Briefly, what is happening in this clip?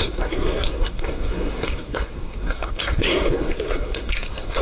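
Close-miked mouth sounds of eating spicy roasted beef bone marrow: wet chewing, lip smacks and a slurp as marrow is sucked from the bone.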